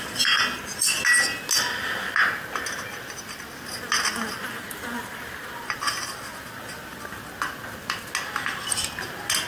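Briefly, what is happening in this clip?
Irregular light metallic clinks and taps of small engine parts and hand tools being handled.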